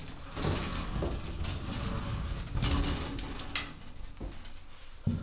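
Rustling and knocking from a handheld camcorder being shifted about right against the microphone, with a dull thump near the end.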